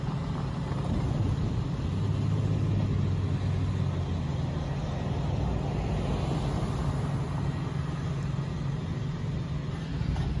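Road traffic at a railroad grade crossing: cars and a pickup driving over the crossing, with a steady low engine hum underneath. The road noise swells about midway through.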